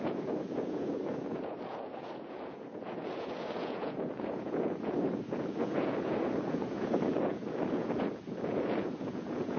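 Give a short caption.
Wind buffeting the camera microphone.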